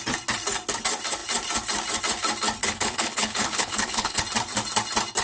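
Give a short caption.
Wire balloon whisk beating a hollandaise sauce in a small stainless steel saucepan.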